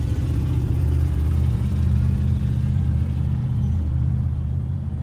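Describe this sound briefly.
Road traffic: a car passes.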